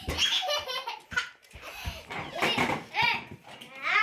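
A toddler laughing and squealing in short, high-pitched bursts, with a quick pulsing laugh near the start.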